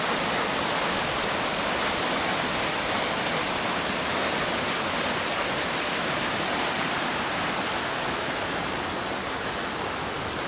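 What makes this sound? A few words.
river rapid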